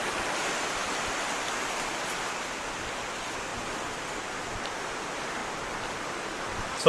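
Steady rushing of a rocky stream's rapids, an even hiss that eases off slightly over the stretch.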